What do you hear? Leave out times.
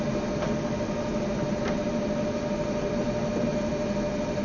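Mammography unit running with a steady electrical hum.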